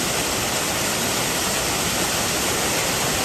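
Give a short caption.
A steady, even rushing noise that holds unchanged throughout, with no distinct events.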